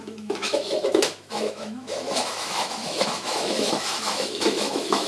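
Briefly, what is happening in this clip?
A puppy knocking and pushing an empty tub across a tile floor.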